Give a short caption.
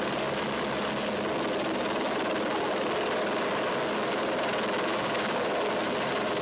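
Helicopter hovering low overhead with an underslung load: loud, steady rotor and engine noise that does not let up.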